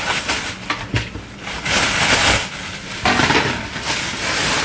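A plastic grocery bag rustling and crinkling in irregular surges as items are pulled out of it.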